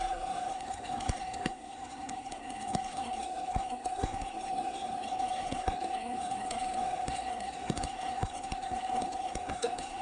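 Stick (shielded metal arc) welding on a steel pipe joint: the arc crackles with scattered sharp pops, more of them near the end, over a steady hum.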